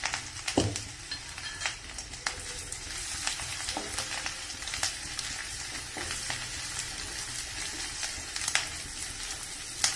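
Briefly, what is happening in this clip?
Chopped green chilli, garlic and ginger sizzling in melted butter in a wok: a steady hiss dotted with many small pops, with a spatula stirring through the pan now and then.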